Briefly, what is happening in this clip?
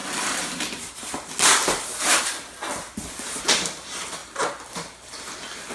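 Scissors cutting through packing tape and cardboard on a shipping box: a series of irregular scraping, tearing strokes.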